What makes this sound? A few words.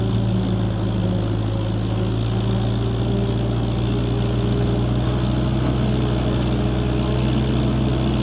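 tractor engine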